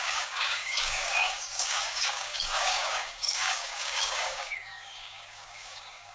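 A hand mixing wet grated potato in a stainless steel bowl: a quick, uneven run of short rustling noises that stops about three-quarters of the way through, leaving it much quieter.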